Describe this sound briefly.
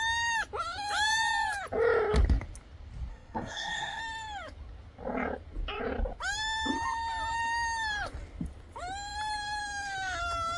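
Young kittens meowing over and over.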